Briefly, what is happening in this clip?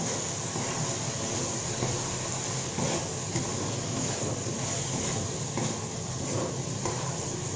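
Okra, potato and tomato with spice powders sizzling in a metal kadhai as they are stirred and turned with a spatula, a steady frying hiss with small scrapes and knocks of the spatula against the pan.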